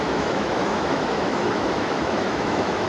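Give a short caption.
Steady rush of a creek's flowing water, with a few faint clicks.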